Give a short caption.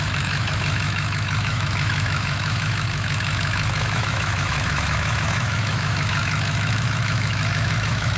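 Vintage tractor engine running steadily and loudly under load while it pulls a plough through the soil.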